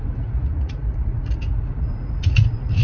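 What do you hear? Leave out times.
Handling noises of a small die-cast Tomica toy car on a wooden table: light clicks and taps, with a few short rustling bursts.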